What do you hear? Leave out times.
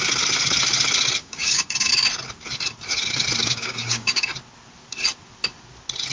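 Metal teaspoons stirring and scraping against ceramic bowls, dissolving dry yeast, salt and sugar in water. A few light taps and clinks come first.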